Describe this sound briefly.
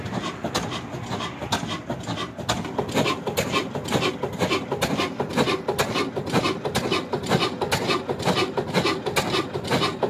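Old 20 HP stationary diesel engine of the Ruston Hornsby type, running at a steady speed with a fast, even chugging beat.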